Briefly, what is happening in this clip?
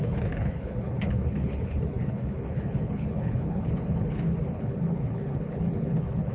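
Car engine and road noise heard from inside the cabin, steady and low, as the car climbs a steep rise.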